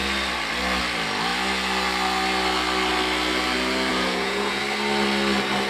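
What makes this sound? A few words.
reciprocating saw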